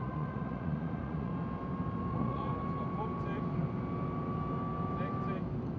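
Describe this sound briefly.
Supercharged V8 of a Geiger-tuned Corvette C6, heard from inside the cabin at speed, pulling steadily with a high supercharger whine slowly rising in pitch.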